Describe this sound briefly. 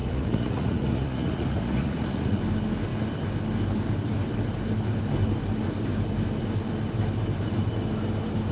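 Steady electrical hum of a shop's refrigerated freezer and fridge cabinets.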